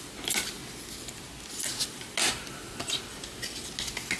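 Trading cards and plastic card sleeves being handled: a few short snaps and rustles, the loudest about two and a half seconds in, with faint ticks near the end.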